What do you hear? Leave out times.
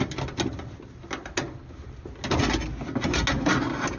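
Hand screwdriver working screws out of an air handler's sheet-metal cabinet.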